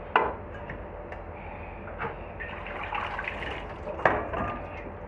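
Kitchen handling noises from pieces of raw soft-shell turtle being moved on a plastic cutting board: a sharp knock about a third of a second in and another about four seconds in, with wet, splashy noise between them.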